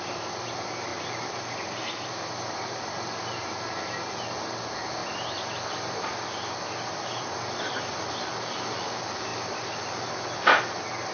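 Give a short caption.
Steady high hiss of garden-hose water forced through an air chuck and valve stem into a tire's inner tube.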